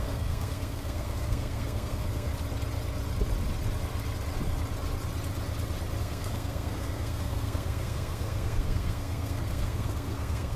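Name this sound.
combine harvester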